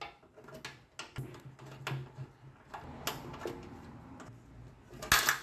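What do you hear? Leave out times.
Small metallic clicks and clinks of an Allen key working the screws out of a motorcycle fuel pump's mounting flange on the tank.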